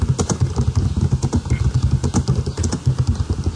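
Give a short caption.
Typing on a computer keyboard.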